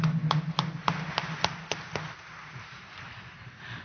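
Congregation applauding, with separate sharp claps over softer clapping that thins out and dies away about two seconds in.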